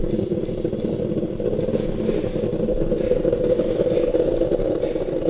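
Aluminium stovetop moka pot heating on an electric stove, giving a steady low bubbling sound as the water boils and pushes coffee up through the grounds.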